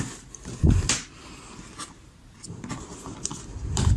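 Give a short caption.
Large cardboard box being handled and opened by hand: irregular rubbing, scraping and tapping of cardboard.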